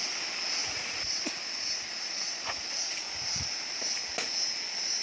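Steady chorus of insects with a pulsing high buzz. About four seconds in a machete blade strikes wood once with a sharp crack, after a couple of fainter knocks.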